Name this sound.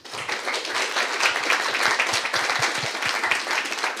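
applause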